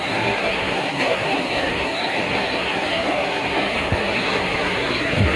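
Steady rush of flowing water over rocks in a stream, with a couple of low thumps near the end.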